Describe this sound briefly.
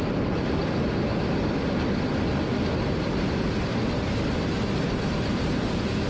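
John Deere 9400 combine running steadily while harvesting corn, its diesel engine and threshing machinery heard up close from beside the rear wheel. It is a loud, unbroken drone.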